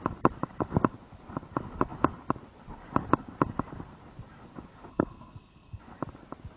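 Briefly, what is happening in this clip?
Large saltwater spinning reel cranked to retrieve a topwater lure.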